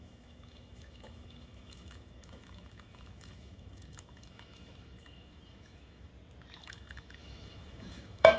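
Thick barbecue sauce being poured from a pan through a fine mesh sieve: faint pouring with a few small clicks. A voice breaks in loudly near the end.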